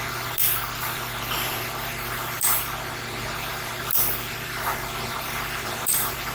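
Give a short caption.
Computer mouse button clicking: about fifteen sharp clicks at irregular intervals, some in quick pairs like a press and release, over a faint steady low hum.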